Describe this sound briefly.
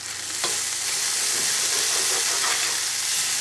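Green peas and onion-tomato masala sizzling in a stainless steel pan while being stirred with a spatula.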